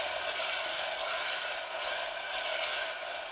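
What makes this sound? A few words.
frying food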